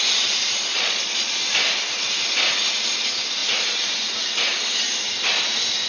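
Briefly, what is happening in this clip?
CNC air plasma torch cutting steel plate: a steady, loud, high-pitched hiss of the plasma arc, with a thin high whistle running through it.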